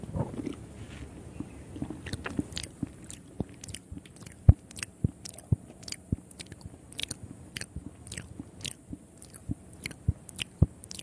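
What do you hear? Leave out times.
Close-miked chewing of soft, syrupy Indian sweets: wet smacking and many sharp mouth clicks, coming in quick runs, with a few fuller mouthfuls in between.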